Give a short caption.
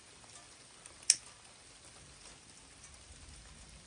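Rain dripping and pattering.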